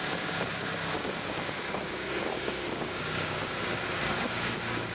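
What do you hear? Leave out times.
Motorcycle engine running on the move, its pitch rising several times as the bike accelerates, over a steady rush of wind.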